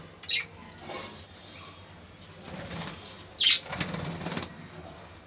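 Pet budgerigars in a cage: wings flapping as a second bird flies onto the corn cob, with two short, sharp high chirps, one about half a second in and one about three and a half seconds in.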